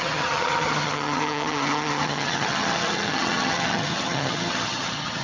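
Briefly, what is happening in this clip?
Mini two-wheel-drive pulling truck's engine, exhausting through open hood stacks, revving up as it launches with the pulling sled and holding high rpm under load.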